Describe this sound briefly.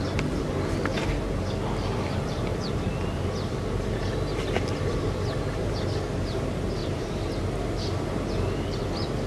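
Small birds chirping and twittering again and again, with quick short chirps and little rising calls, over a steady low outdoor rumble.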